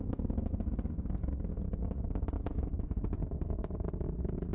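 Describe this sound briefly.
Falcon 9 rocket's nine Merlin engines during ascent.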